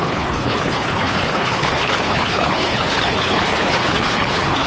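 Steady, even rushing noise of the surf at the shore, with no distinct events standing out.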